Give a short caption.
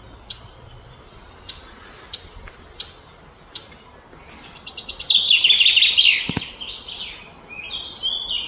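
Birds calling outdoors.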